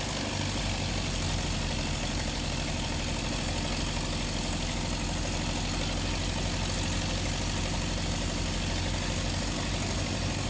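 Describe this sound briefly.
A heavy engine running steadily with a constant low drone and an even hiss over it.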